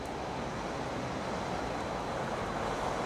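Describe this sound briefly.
Black Five 4-6-0 steam locomotive working along the line, a steady rushing noise of exhaust and running that grows gradually louder as it comes closer.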